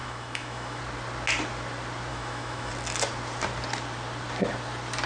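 Small handling noises of sticker paper and a circuit board on a cutting mat: a sharp click about one and a half seconds in, a few brief rustles and ticks, and a duller tap near the end, over a faint steady low hum.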